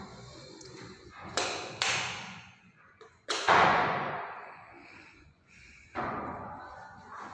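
Four sudden hits, each fading away over about a second, the third, a little past the middle, the loudest.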